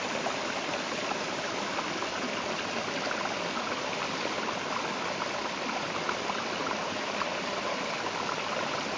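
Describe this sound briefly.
Mountain river running steadily: an even, constant wash of flowing water.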